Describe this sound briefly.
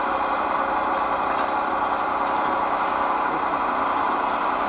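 Radio-controlled model trucks running, giving a steady truck-engine sound with very little deep bass.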